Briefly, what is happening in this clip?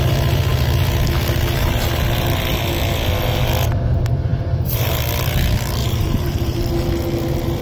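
12 V self-priming portable car wash pump running steadily while it sprays water through a hand spray gun.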